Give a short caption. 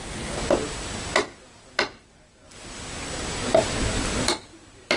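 A heavy, hand-forged Big Bear chopping knife, about 3/16 inch thick with a 9 to 10 inch blade, striking into a piece of firewood again and again.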